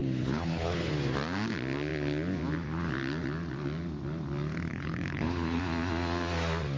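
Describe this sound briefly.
Husqvarna dirt bike engine: three quick throttle blips.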